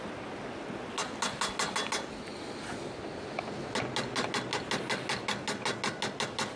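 Light metal knocks on a samovar's metal tap, struck to free a stuck tap that will not open: a quick run of five, then after a pause a steady run of about four knocks a second.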